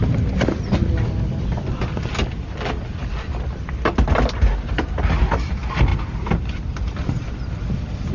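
Steady low rumble inside an airliner cabin at the gate, with irregular knocks and thumps scattered through it.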